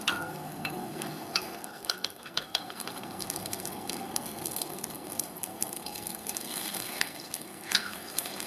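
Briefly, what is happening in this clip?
Egg omelette frying in hot oil in a wok, a steady sizzle full of crackles. A metal spatula scrapes against the pan as the omelette is lifted and turned.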